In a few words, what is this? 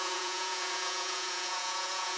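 car polisher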